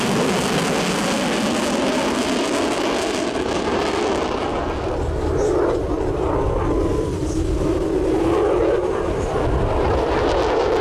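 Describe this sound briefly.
Loud jet noise from a US Navy F-35C Lightning II's single Pratt & Whitney F135 afterburning turbofan flying a display pass.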